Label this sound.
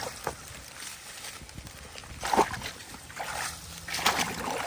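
water splashing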